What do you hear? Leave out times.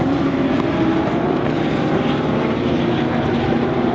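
Several vintage racing car engines running hard at once, their overlapping pitches rising and falling with the revs.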